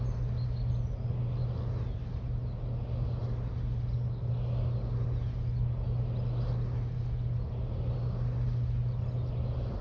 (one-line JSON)
{"date": "2021-03-23 06:33:00", "description": "The first bird to sing this morning is a distant skylark.", "latitude": "52.69", "longitude": "13.64", "altitude": "77", "timezone": "Europe/Berlin"}